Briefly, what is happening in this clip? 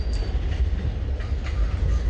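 Passenger coaches of a departing express train, double-decker and ICF stock, rolling slowly past.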